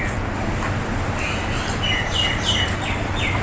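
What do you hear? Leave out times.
A bird chirping in short falling notes.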